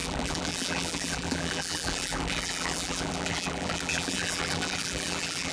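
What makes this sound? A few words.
spoon stirring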